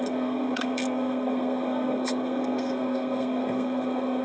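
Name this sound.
hum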